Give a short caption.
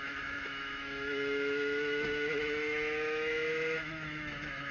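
Kohler-powered Prototype 1 race car engine heard from inside the cockpit with wind noise.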